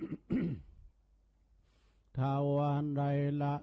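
A man coughs briefly to clear his throat near the start. After a pause of about a second and a half, he resumes a chanted verse recitation in a steady, drawn-out voice.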